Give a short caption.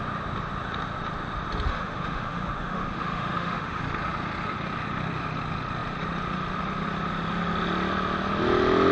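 Suzuki Raider R150 motorcycle's single-cylinder four-stroke engine running steadily under way.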